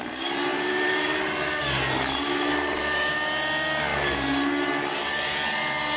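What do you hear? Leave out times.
Aeolus 50 nitro RC helicopter's glow engine and rotor running hard in flight, the pitch of its whine repeatedly rising and falling as it is thrown through manoeuvres.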